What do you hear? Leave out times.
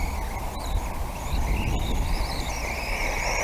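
Small electric motors of 1/18-scale radio-controlled cars whining, the high pitch wavering up and down with the throttle, over a steady low rumble of wind on the microphone.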